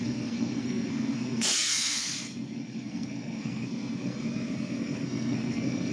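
A 1971 Chevrolet donk's engine running steadily as the car rolls slowly. About two seconds in, a loud hiss lasts just under a second over it.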